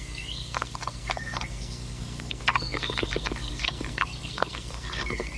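Small birds chirping and twittering in short repeated calls, over a steady low hum and many short clicks and crackles.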